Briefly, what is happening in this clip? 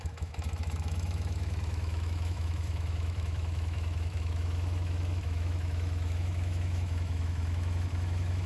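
1971 BMW R75/5's air-cooled flat-twin engine being started.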